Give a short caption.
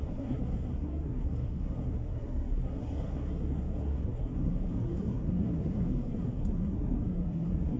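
Car cabin noise while driving steadily on an asphalt road: low tyre and road rumble with a steady engine hum that holds for long stretches.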